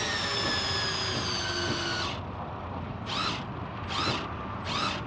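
Drill in low gear turning a truck's factory screw jack to lift the frame: the motor runs steadily with its pitch drifting slightly down, stops about two seconds in, then is pulsed in short bursts about every three quarters of a second.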